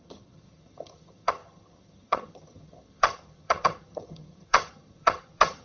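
A dozen or so sharp, irregularly spaced clicks, some ringing briefly, as a tool turns the height-adjustment screw on a bracket of a Kioshi piano sensor rail under the keys, lowering the rail to cure erratic key response.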